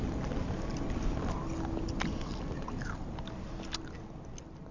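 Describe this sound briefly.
People chewing and biting soft, freshly fried pakon pitha (rice-flour and date-palm jaggery cakes), with scattered small clicks from handling the cakes.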